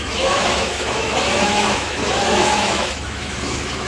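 RC crawler's electric motor and drivetrain running fully submerged, its spinning wheels churning the water: a motor whine under a rushing, bubbling wash that swells and dips a few times. It still runs under water because its receiver has been waterproofed.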